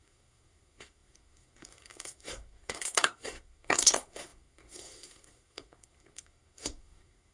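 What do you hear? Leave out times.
Hands stretching, folding and pressing thick clear slime mixed with eyeshadow, making irregular sticky clicks and crackles.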